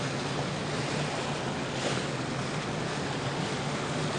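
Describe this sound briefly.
Motorboat engines running steadily over water wash and wind noise on the microphone.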